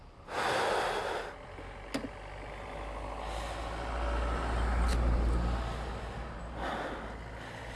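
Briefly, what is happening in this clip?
A road vehicle passing.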